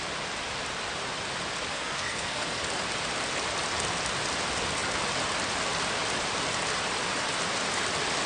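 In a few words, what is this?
rain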